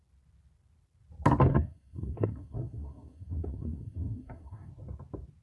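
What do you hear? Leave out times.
Smartphone being handled close to its microphone.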